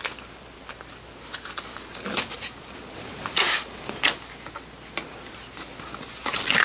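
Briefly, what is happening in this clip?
Stiff cardstock being handled, folded and rubbed down, with scattered sharp taps and short scratchy rustles. Among them is the red liner of double-sided adhesive tape being picked up with a pointed tool and peeled off, a brief tearing sound that comes several times.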